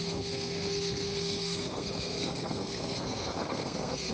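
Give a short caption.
CNC engraving machine's spindle running at speed with a steady whine and hum.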